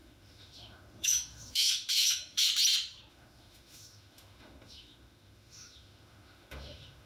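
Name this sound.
black francolin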